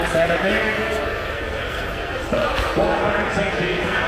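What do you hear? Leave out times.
Crowd chatter: many people talking at once, none of it clear, over a steady low hum.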